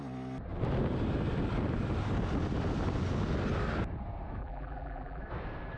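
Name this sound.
motorcycle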